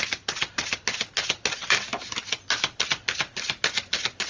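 A deck of oracle cards being shuffled by hand: a quick, irregular run of sharp card snaps and slaps, about five or six a second.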